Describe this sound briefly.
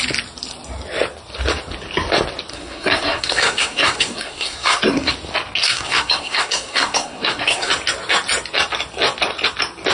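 Close-miked mouth sounds of someone eating braised kimchi with rice: wet chewing and crunching, with quick, irregular clicks and smacks.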